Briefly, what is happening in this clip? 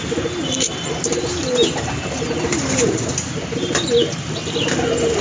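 A flock of domestic pigeons cooing continually, many birds overlapping, with scattered light clicks.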